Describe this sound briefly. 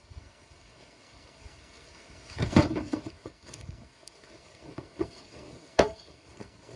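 Knife peeling and cutting sugar cane: irregular scraping strokes of the blade through the rind, with a few sharp cracks and some louder clusters of strokes.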